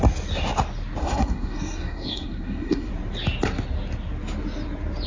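Fingers rubbing and picking wet lint off the plastic lint filter of a Panasonic washing machine. There is a burst of handling noise at the start, then faint squeaks of skin on wet plastic and one sharp click a little before three and a half seconds in.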